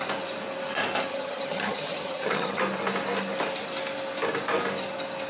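A spatula stirring a butter-and-flour roux in a stainless-steel saucepan, with irregular scrapes and knocks against the pan. Under it there is a light, steady sizzle as the flour cooks in the melted butter.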